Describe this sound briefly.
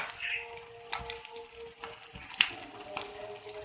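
A shami kebab shallow-frying in oil on an iron tawa, sizzling and crackling steadily, with a few sharper pops now and then.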